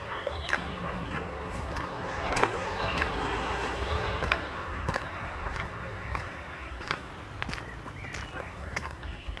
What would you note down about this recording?
Summer evening, wlking in the forest near village, ambience, (Sony PCM D50, Primo EM172)